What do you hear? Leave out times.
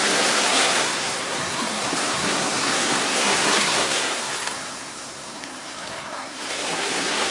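Small sea waves washing in over rocks and pebbles at the shoreline.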